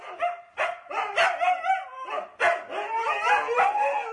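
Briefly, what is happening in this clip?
Siberian huskies howling and yowling together.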